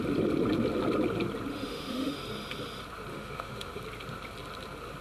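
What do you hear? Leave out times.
Underwater recording of a scuba diver's exhaled breath.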